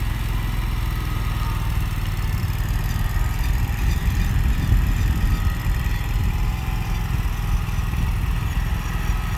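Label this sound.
ride-on mower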